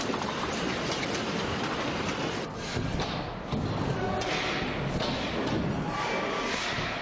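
Ground and structures shaking in a strong earthquake: a loud, dense rumbling and clattering, with several heavy thuds around the middle.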